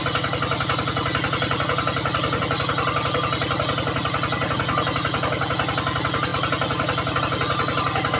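Small electric motor of a miniature belt-driven model water pump running steadily with a fast, even buzz, while its outlet pours a stream of muddy water splashing onto the mud.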